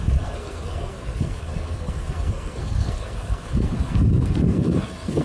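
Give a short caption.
Wind buffeting the microphone.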